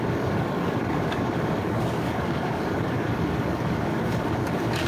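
Steady low rumbling background noise at an even level, with a few faint clicks near the end.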